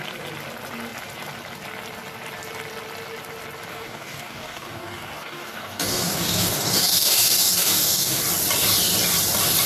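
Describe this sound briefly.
Chopped mushrooms frying in hot oil in a wok, with stirring.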